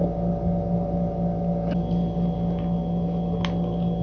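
Steady low electrical hum, with a faint click about one and a half seconds in and a single crisp crack near the end as a macaron shell is bitten into.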